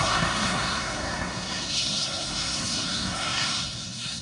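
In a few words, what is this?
engine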